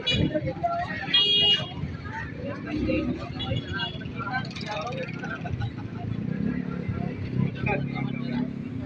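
Street traffic, with a brief vehicle horn toot about one and a half seconds in. A small motorcycle engine is running and passing, its steady hum clearest in the last few seconds, under people talking in the background.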